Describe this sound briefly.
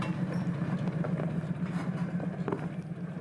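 Engines of lifted Jeep Cherokee XJs running at low revs as they crawl along an icy, snowy trail.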